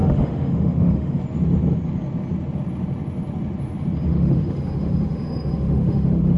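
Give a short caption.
Cummins ISL9 diesel engine of a 2011 NABI 40-SFW transit bus, heard from the rear of the cabin close to the engine.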